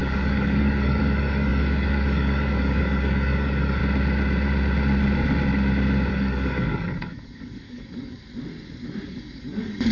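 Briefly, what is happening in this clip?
Sportbike engine idling steadily in the pit garage.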